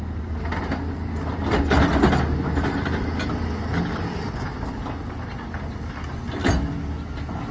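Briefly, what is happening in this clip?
Volvo crawler excavator's diesel engine running steadily under load while its steel bucket scrapes and digs soil, with a handful of louder clanks and knocks scattered through.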